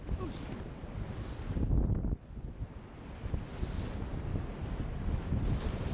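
Big-volume whitewater rapids rushing and breaking around a kayak, with waves splashing over the bow close to the boat-mounted camera; the river is running high. The level drops suddenly about two seconds in, then builds back.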